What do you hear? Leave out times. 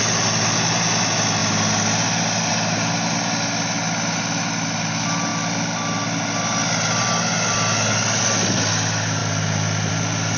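New Holland L135 skid steer engine running steadily as the machine pushes snow.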